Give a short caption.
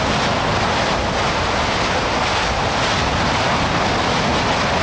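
Kilauea fissure eruption fountaining lava.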